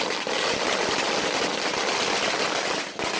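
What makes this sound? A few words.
firecracker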